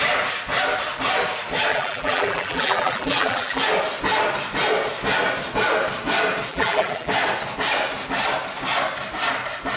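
Handsaw, an 8-point crosscut saw, cutting across a one-inch-thick rough white pine board with fast, even strokes, about two a second.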